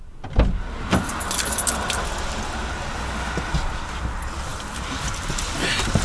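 Handling noises inside a parked car: two heavy thumps near the start, then scattered light clicks and jingles over a steady hiss and low rumble.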